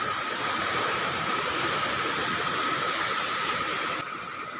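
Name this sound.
surf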